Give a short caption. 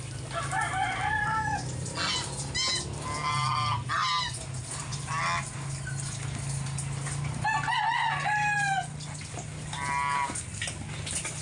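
Chickens clucking on and off.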